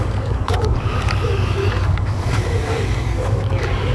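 Outdoor background: a steady low rumble with a few faint clicks.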